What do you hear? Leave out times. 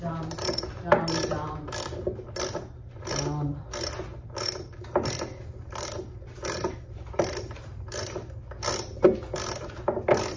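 Ratcheting screwdriver driving a screw through a curtain rod bracket into a wall anchor.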